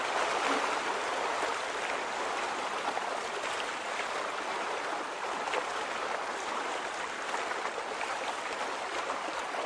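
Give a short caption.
Steady running water, a continuous rushing and trickling like a stream, swelling and easing only slightly.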